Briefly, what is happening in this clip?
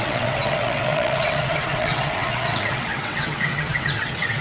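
Outdoor insect and bird sounds: a steady high insect drone.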